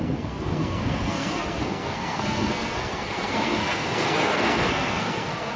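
Electric multiple unit passing close by at speed: a broad rush of wheels on rail and air that swells to its loudest about three and a half to four and a half seconds in, then starts to fade as the train moves away.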